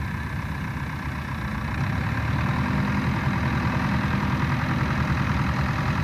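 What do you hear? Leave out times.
Ford tractor's diesel engine running steadily as it pulls a mounted plough, its engine note shifting now and then.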